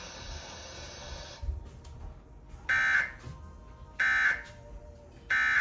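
Emergency Alert System end-of-message data tones from a TV's speakers: three short bursts about a second and a quarter apart, the signal that closes the alert broadcast.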